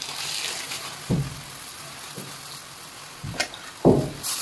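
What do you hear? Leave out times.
Instant-noodle cooking at a gas stove: a plastic noodle packet crinkling and rustling, with clinks of a stainless steel pot and utensils and several sharp knocks.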